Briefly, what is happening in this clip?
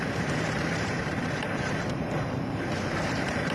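Strong nor'easter wind, about 40 mph, buffeting the microphone over rough, whitecapped sea: a steady rushing noise.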